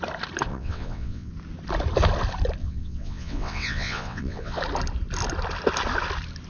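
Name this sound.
fish splashing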